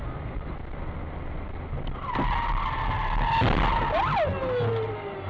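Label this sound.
tire skid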